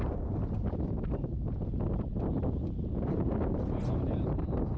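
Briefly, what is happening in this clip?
Wind buffeting the camera microphone: a loud, steady low rumble.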